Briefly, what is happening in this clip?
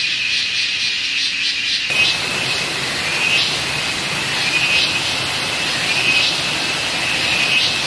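Forest insects calling.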